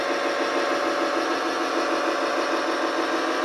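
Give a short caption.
Steady diesel-engine running sound from a radio-controlled Liebherr LTM 1055 model mobile crane as it drives slowly, with no deep bass.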